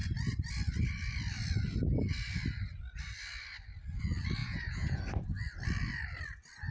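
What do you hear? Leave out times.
A flock of gulls calling continuously, many harsh overlapping cries at once, with wind gusting on the microphone.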